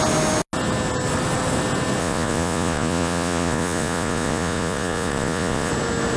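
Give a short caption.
Brushless electric motor and 10x6 propeller of an FX-61 Phantom flying wing.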